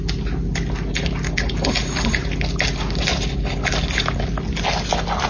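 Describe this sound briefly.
A Maltipoo and a Pomeranian biting and chewing through an egg and its shell: an irregular run of small crisp cracks and clicks, with wet chewing between them.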